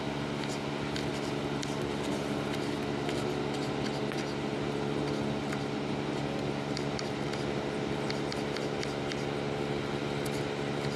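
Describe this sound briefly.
Knife slicing a yellow bell pepper on a wooden cutting board: sparse, irregular clicks of the blade striking the board.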